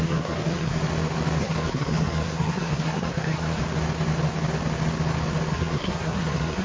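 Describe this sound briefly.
A steady low hum runs on unchanged.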